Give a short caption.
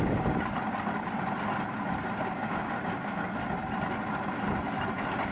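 Steam ploughing engine hauling a cable balance plough across the field by its wire rope: a steady mechanical running sound with irregular low swells.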